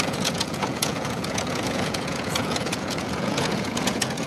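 Battery-powered ride-on toy tractor rolling along a paved path: a steady drone from its motor and plastic wheels on the pavement, with many sharp clicks and rattles.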